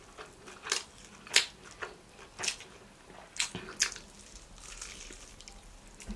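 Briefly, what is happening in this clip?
Close-miked eating: wet chewing and lip smacks from a mouthful of parotta and spicy chicken, with the fingers tearing and squishing parotta soaked in salna on a banana leaf. A steady stream of sharp wet clicks.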